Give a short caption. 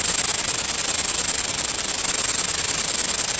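CNC vertical machining centre milling a metal tool-holder blank: steady cutting noise, an even hiss with a high, steady whine.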